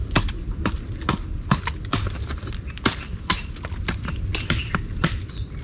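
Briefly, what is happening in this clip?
Bolo knives hacking at bamboo to cut bamboo shoots.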